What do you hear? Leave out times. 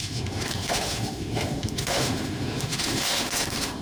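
Hand pruning shears cutting grapevine shoots, several sharp snips, with the vine's leaves rustling and crinkling as the cut growth is pulled away.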